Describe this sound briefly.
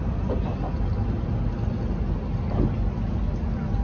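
Motorboat's engine idling with a steady low hum.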